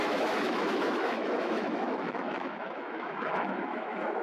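Eurofighter Typhoon fighter jet flying past with its twin Eurojet EJ200 turbofans, a loud steady jet noise that eases a little midway as the jet banks away, then swells again near the end.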